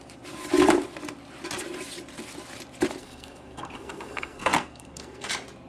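Plastic lid of an Apple II Plus case being popped open and handled: a sharp click just after the start, then scattered knocks and taps of plastic.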